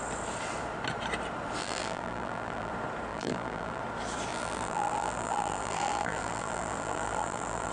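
Steady background hiss with a few short, sharp clicks and knocks, three in all, the loudest about six seconds in, from a smartphone being picked up and handled.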